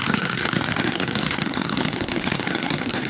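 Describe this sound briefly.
Antique Harley-Davidson motorcycle engines running, with crowd chatter.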